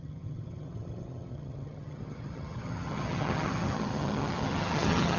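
Car engine and road noise: a low rumble with a faint rising engine note, then a swelling rush as vehicles close in at speed, loudest near the end.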